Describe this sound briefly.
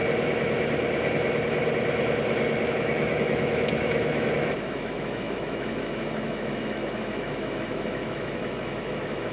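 Diesel engine of a military truck running steadily while driving, heard from inside the cab.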